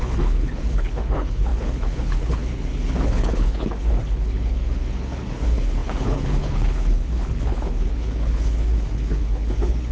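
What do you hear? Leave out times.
Off-road vehicle's engine running low and steady as it crawls over rock, with frequent knocks and crunches from the tyres and chassis on the rocks.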